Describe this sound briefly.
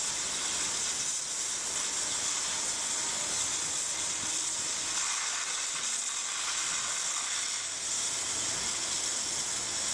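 High-pressure hose jet spraying onto a steel precast-concrete mould.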